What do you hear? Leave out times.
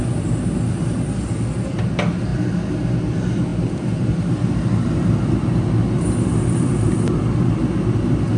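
Steady low rumble of a running machine, such as a kitchen extractor fan, with a few faint clicks of a metal spatula against a plate.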